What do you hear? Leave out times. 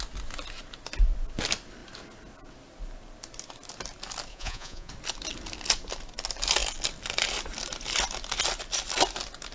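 Foil wrapper of a trading-card pack being torn open and crinkled by hand: short ripping and rustling bursts.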